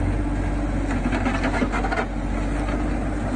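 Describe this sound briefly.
Hidromek 102S backhoe loader's diesel engine running steadily while the backhoe arm digs in wet mud, with scattered knocks and scrapes from the bucket working the ground.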